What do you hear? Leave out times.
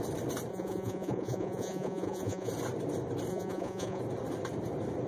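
Passenger train running at speed, heard from inside the carriage: a steady rumble of wheels on rail with a few sharp clicks scattered through it.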